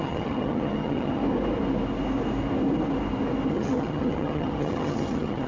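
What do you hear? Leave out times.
Running sound heard aboard a JR 209 series 0 commuter train's motor car.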